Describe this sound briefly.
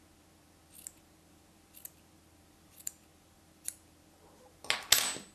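Scissors snipping through acrylic-type yarn, trimming the ends of a yarn tassel.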